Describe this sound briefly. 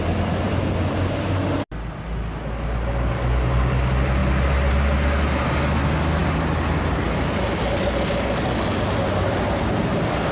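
Heavy diesel trucks driving past close by: a deep, steady engine drone with tyre and road noise, swelling as each truck passes.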